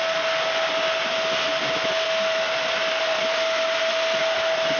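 Handheld vacuum cleaner running steadily, a constant motor whine over the hiss of rushing air, as its nozzle sucks up sanding dust from an acrylic shower pan.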